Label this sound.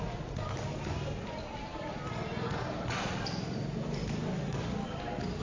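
basketball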